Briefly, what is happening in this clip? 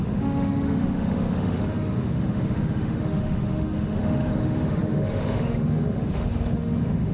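BMW G 310 GS motorcycle's single-cylinder engine running at moderate speed, its note rising and falling a little with the throttle, over steady hiss from riding along a dirt trail.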